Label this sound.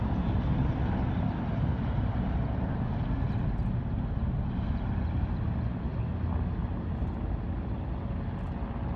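helicopter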